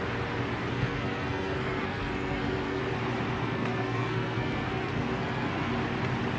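Electric room fans running: a steady rush of air noise with a faint low hum underneath.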